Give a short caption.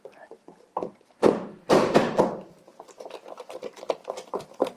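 Thick Spätzle dough being beaten with a wooden spoon in a stainless steel bowl.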